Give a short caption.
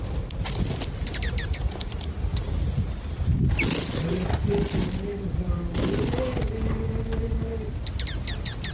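Small songbirds chirping faintly in short, quick clusters of high notes over a low outdoor rumble.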